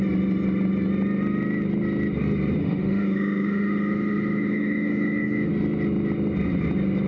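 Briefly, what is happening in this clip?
Vintage modified race car's engine heard from inside the cockpit, running hard at speed.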